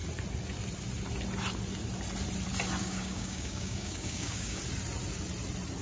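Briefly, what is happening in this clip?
Kebabs sizzling on a gas grill and chapli kebabs frying in a pan of oil, a steady hiss.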